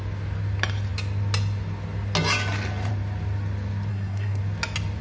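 Metal ladle scraping and clinking against an aluminium wok as cooked fish is scooped out onto a glass plate. The clinks are scattered and busiest about two and a half seconds in, with a sharper clink at the very end. A steady low hum runs underneath.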